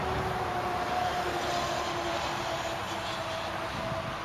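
Machinery running in the background: a steady rushing noise with a faint, slightly wavering hum.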